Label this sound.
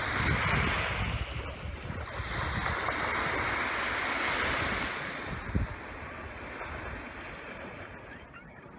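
ocean waves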